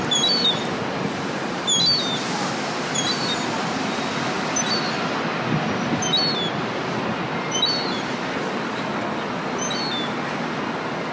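Juvenile gull giving thin, high whistling calls, short and repeated about once a second, the begging call of a young gull. Steady city traffic noise runs underneath.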